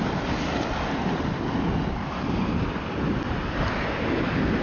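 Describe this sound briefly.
Ocean surf washing onto a sandy beach, mixed with wind buffeting the microphone.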